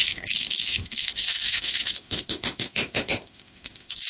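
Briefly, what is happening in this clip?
Plastic lollipop wrapper crinkling and crackling in the fingers as it is twisted and peeled off the candy, in irregular spells.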